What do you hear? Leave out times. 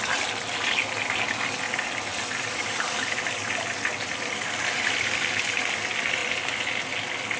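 Fish frying in hot oil in a non-stick stainless steel frying pan: the oil sizzles and crackles steadily as the nearly cooked fish crisps.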